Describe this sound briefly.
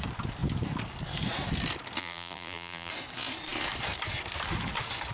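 Irregular crackling and crunching of tyres rolling slowly over rough dirt and dry weeds.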